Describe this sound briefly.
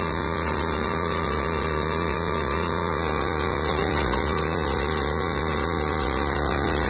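Small gas engine of a 25-ton hydraulic log splitter running steadily while the ram splits an oak log.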